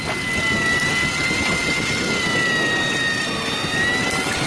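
Miya Epoch electric deep-drop reel winding in line under the load of a hooked bar cod: a steady high motor whine that wavers slightly in pitch, over a constant low rumble.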